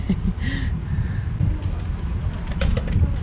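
Wind rumbling on the microphone, with faint voices in the first second and a few sharp clicks about three seconds in.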